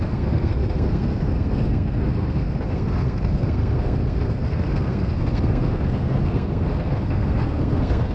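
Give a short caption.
Steady wind noise on an action camera's microphone aboard a windsurf board planing at about 50 km/h.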